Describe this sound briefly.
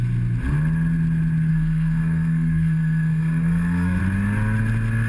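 Yamaha TMAX maxi-scooter's parallel-twin engine running hard on track, its note held steady by the CVT on the straights, falling off several times as the throttle shuts for corners and climbing back as it opens again. Wind rushes over the microphone throughout.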